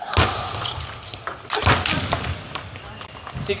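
Table tennis rally: sharp knocks of the ball off the bats and the table, ringing in a large hall. The two loudest knocks are about a second and a half apart.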